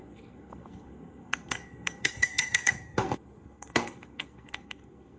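Small metal parts or tools clinking together: a quick run of light metallic clicks with a faint ring, about five a second, starting about one and a half seconds in. A single louder knock follows about four seconds in, then a few light taps.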